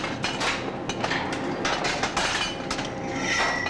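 Metal clanking and knocking on a drilling rig floor: a quick, irregular run of sharp bangs and clinks from pipe and tools being worked. A high-pitched squeal comes in about three and a half seconds in.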